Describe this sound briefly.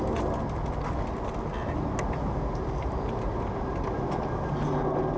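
Bicycle riding, heard from a camera mounted on the bike: steady wind and road rush on the microphone, with scattered light ticks and rattles from the bike.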